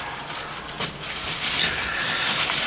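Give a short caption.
Rustling and light knocks of thin wooden kindling sticks being handled and pushed into a metal stove's firebox.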